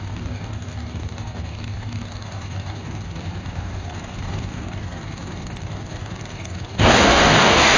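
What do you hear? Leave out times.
Two supercharged nitromethane Funny Cars idling at the starting line with a steady low rumble.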